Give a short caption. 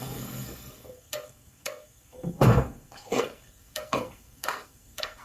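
Pot of rice at a rolling boil, a steady bubbling hiss, with a few knocks as the spatula stirs against the pot.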